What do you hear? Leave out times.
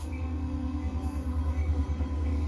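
Air horn of a train led by two EMD GP60 diesel locomotives, blown as a chord: a long blast, a short one and a long one.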